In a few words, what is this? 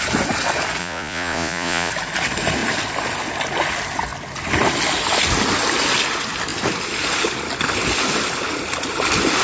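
canoe splashing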